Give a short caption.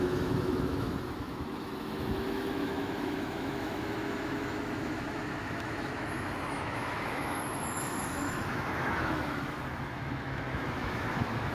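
Road and engine noise of a moving vehicle, a steady rumble with a drone that slowly drifts in pitch.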